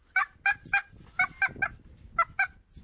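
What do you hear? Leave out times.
Serama bantam rooster giving rapid short clucks in quick groups of two to four.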